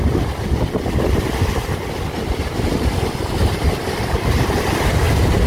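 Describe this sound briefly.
Sea waves breaking and washing over the boulders of a rocky shore, with strong wind buffeting the microphone as a constant low rumble.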